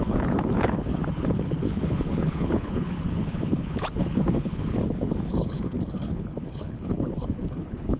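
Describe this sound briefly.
Two-wheeler engine running steadily while riding along a road, with road and wind noise.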